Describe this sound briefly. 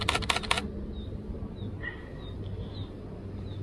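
Three bursts of rapid camera shutter clicks from a Nikon Z50 firing continuous shots.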